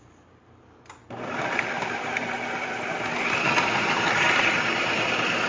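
Food processor switched on about a second in, its motor running steadily with the blade chopping onion, mint and green chillies in the bowl. A small click just before it starts.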